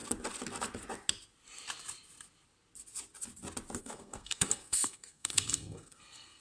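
Tarot cards being gathered up and handled: rustling of card stock with many light clicks and taps, in three spells with short pauses between.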